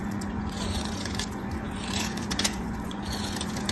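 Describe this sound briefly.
Craft knife blade shaving and carving a dry, crumbly bar of soap.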